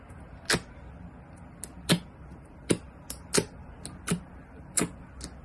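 Fingers poking and pressing clear blue slime in a plastic tub, making sharp wet pops as air pockets in the slime burst, about nine of them at irregular gaps.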